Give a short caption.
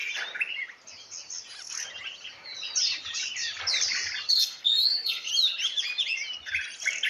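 Several songbirds chirping and singing at once in quick, overlapping warbled phrases.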